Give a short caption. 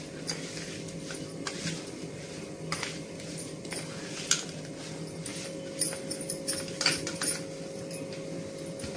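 A hand mixing and kneading khoya with sugar on a stainless steel plate: irregular light scrapes and clicks of fingers against the metal, over a steady low hum.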